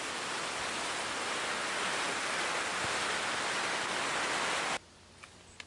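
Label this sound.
bucket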